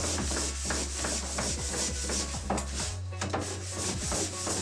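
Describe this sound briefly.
Repeated rubbing and scraping on a wooden work surface, with many light knocks and a steady low hum underneath.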